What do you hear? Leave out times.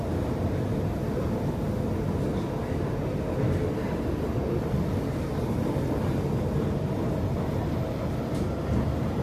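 Kawasaki C751B metro train running between stations, heard from inside the car: steady wheel-on-rail rumble and running noise.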